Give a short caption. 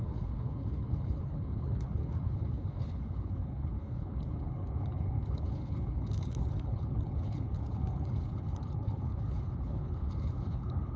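Cabin noise of an E7-series Shinkansen accelerating: a steady low rumble and rush, with a faint motor whine slowly rising in pitch.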